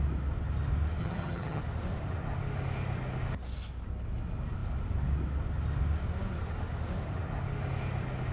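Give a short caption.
Heavy diesel machinery working: dump truck and bulldozer engines running.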